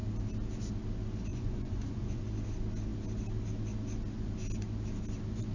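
Pen writing on lined notebook paper: short, light scratching strokes, a few at a time, over a steady low hum.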